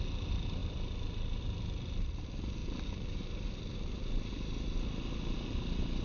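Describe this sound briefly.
Steady wind rushing over the microphone of a bike-mounted action camera, with tyres rumbling on a gravel road as the bicycle rolls along.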